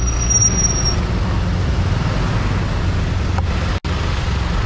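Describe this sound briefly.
Yamaha Aerox scooter's single-cylinder engine running under way in traffic, with steady wind rush over a bike-mounted camera.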